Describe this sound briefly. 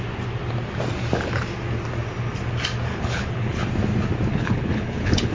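Poodle chewing raw cucumber: faint, irregular wet crunches and clicks of its teeth biting through the cucumber.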